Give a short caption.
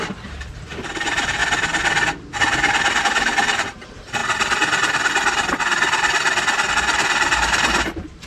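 A small electric motor running in long spells with a steady whine, stopping briefly several times and starting again. A few clicks and knocks from handling come before it starts.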